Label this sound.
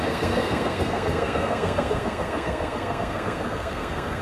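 passenger train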